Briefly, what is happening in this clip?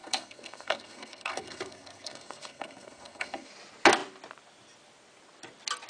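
Hands working inside a desktop PC case: scattered small plastic clicks and taps.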